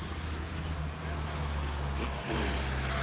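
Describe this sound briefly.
Motor vehicle engine idling close to the microphone, a steady low hum, amid street traffic.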